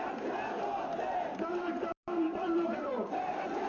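A crowd of protesters shouting slogans together, many voices with drawn-out chanted syllables. The sound starts abruptly and cuts out completely for a moment about two seconds in.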